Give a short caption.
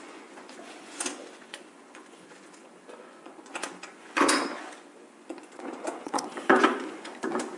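Scattered small clicks and taps of metal hex standoffs being fitted and screwed onto a small circuit board by hand.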